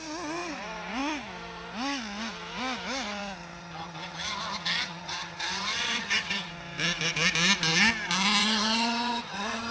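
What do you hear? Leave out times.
HPI Baja 5B 1/5-scale RC buggy's reed-cased two-stroke petrol engine revving up and down again and again as the throttle is worked.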